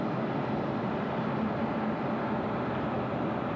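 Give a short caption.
Steady drone of airliner engines running on an airport apron, loud and unbroken.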